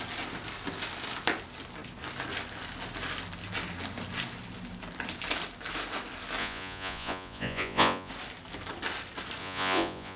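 Packaging rustling and crinkling as a parcel is unwrapped by hand, with many small irregular crackles.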